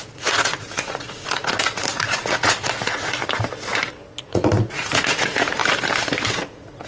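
Thin paper packet crinkling and rustling in the hands as it is unsealed and unfolded, a run of quick, irregular crackles with brief pauses.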